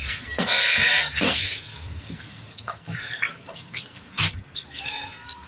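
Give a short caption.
Keys jangling, with scattered sharp clicks and knocks.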